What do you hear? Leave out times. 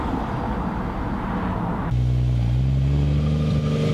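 Nissan Skyline R33's turbocharged RB25DET straight-six revving hard in a string of runs and drive-bys, pitch climbing through the revs and dropping away as the car passes, several times over.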